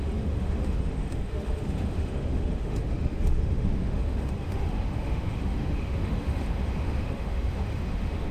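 Steady rumble and rattle of a moving passenger train heard from aboard a car, its wheels running over the track with scattered small clicks.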